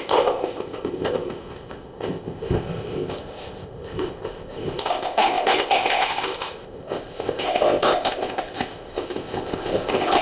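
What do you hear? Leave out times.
Red plastic party cups being speed-stacked into pyramids and taken down on a wooden table: many quick, irregular clacks and taps of plastic on plastic and on wood, with denser clattering spells here and there.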